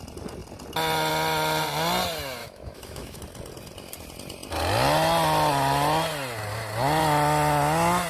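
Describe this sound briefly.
Two-stroke chainsaw revving to full throttle in four bursts and dropping back to idle between them, its pitch sagging and wavering as the chain bites into birch logs.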